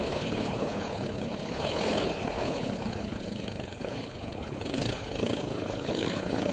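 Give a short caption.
Husaberg FE570 single-cylinder four-stroke dirt bike engine, heard from on the bike.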